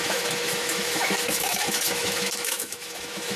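Scattered light clicks, taps and rubbing as a bed frame and mattress are wiped down and things are handled, over a steady low hum.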